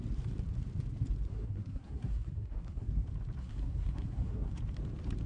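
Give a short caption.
Car driving along a wet country lane, heard from inside the cabin: a steady low rumble of engine and tyres on the wet road surface.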